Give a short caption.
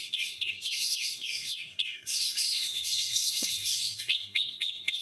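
Caged prinia (prenjak) singing a long, unbroken run of rapid, sharp, high repeated notes, mixed with harsh scratchy bursts.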